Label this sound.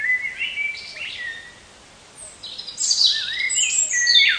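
bird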